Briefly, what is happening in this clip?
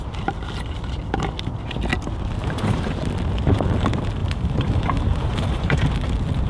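Campfire of dry twigs crackling, with irregular sharp pops and snaps as the fine wood catches.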